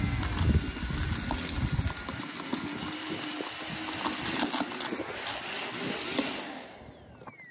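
Dyson Gen 5 Detect cordless stick vacuum running at full suction on fine dirt, with grit clicking and crackling up the wand. About seven seconds in it is switched off, and its motor whine falls in pitch as it spins down.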